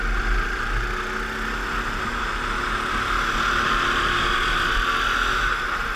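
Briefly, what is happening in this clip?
Go-kart engine running at speed on track, its pitch falling and rising again and again as the kart brakes and accelerates through corners, over a steady low rumble.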